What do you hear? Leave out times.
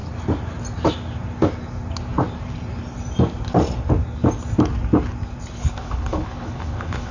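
A fillet knife clicking against a metal diamond-plate board as a fish is cut up.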